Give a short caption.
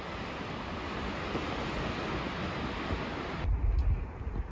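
Wind rushing steadily through the forest, a sound like surf.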